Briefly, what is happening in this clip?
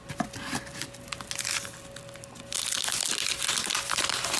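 Wax-paper wrapper of a 1991 Fleer basketball card pack being torn open and crinkled by hand. A few soft handling rustles come first.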